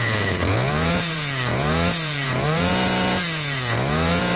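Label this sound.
brush cutter engine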